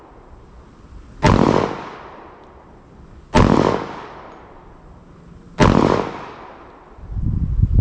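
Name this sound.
pistol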